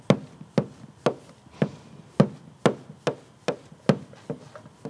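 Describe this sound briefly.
Several quick spritzes from a hand spray bottle wetting the film and headlight.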